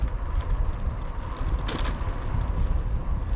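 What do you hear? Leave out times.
Wind rumbling over the microphone of a camera riding along on a moving bicycle in a crosswind.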